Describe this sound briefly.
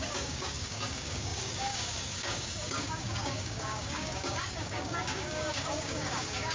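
Food frying in oil on a large, flat steel pan, sizzling steadily. A metal ladle scrapes and clinks against the pan at irregular intervals as the food is stirred and pushed around.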